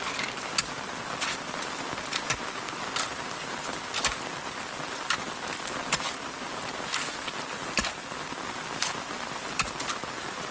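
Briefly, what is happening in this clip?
Steady rain, with frequent sharp ticks scattered irregularly through it.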